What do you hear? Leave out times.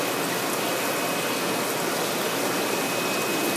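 Water running steadily from inflow pipes and splashing into fish-rearing tanks, with a faint steady hum underneath.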